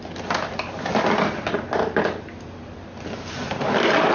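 Cardboard jigsaw puzzle boxes being handled: a few short rustles and knocks, then a louder scrape near the end as a box is slid across the table.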